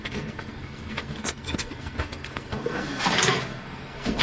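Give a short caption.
Scattered light clicks and taps as a ceramic wall tile is handled, measured and marked, over a low steady hum.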